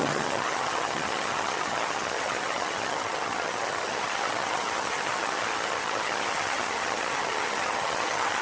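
Steady roar of heavy shore-break surf with whitewater washing, with a louder surge in the first half-second.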